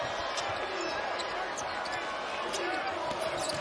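Arena crowd noise during a college basketball game, with a basketball being dribbled on the hardwood court in a few short knocks.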